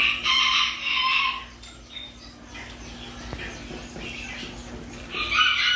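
Rooster crowing twice, one long crow near the start and another near the end.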